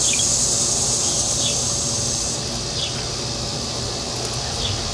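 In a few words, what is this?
insects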